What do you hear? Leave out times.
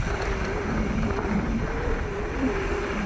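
Mountain bike riding down a dirt trail.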